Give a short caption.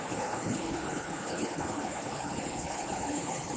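Steady, loud machine noise, a continuous hiss and whir that does not change.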